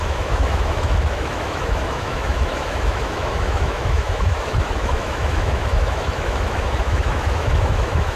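Shallow creek running over rocks, a steady rushing of water, with a fluctuating low rumble of wind on the microphone underneath.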